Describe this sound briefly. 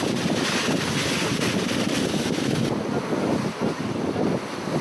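Wind on the microphone and rushing water aboard the IMOCA Open 60 racing yacht Ecover 3 under sail at sea.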